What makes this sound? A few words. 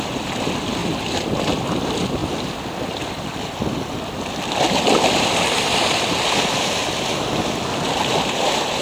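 sea waves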